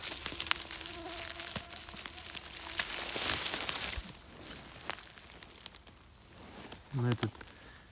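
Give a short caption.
A flying insect buzzing close by.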